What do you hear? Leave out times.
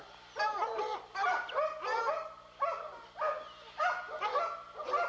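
A pack of bear-hunting hounds baying and barking, several dogs at once, their calls overlapping without a break.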